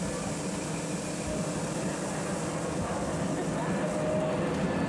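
Steady babble of many voices in a large exhibition hall, over a constant engine-like hum.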